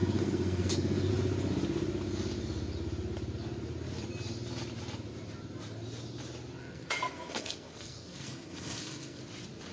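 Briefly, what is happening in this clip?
A motor vehicle engine going past.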